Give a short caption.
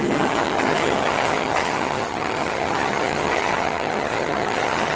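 New York City subway train pulling into the station and rolling past along the platform.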